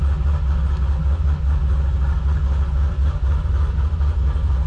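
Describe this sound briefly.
2014 Chevrolet Camaro SS's 6.2-litre V8 idling steadily with a loud, low, even pulse.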